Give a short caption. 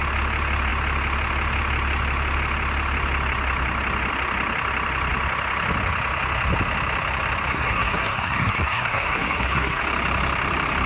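1992 GMC TopKick bucket truck's engine running steadily at idle, powering the hydraulic aerial boom as it is raised. A low drone with a steady hiss over it.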